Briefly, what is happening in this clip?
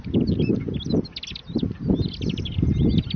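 Flock of alpine accentors calling: many short chirps and a few brief rapid trills, overlapping throughout, over a loud, uneven low rumble.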